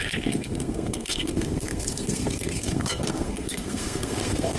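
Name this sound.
campfire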